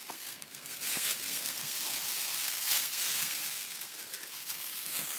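A clear plastic bag crinkling and rustling as it is handled, an irregular crackle.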